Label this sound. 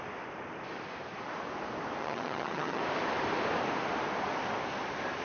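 surf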